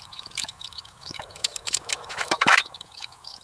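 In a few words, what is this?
power tool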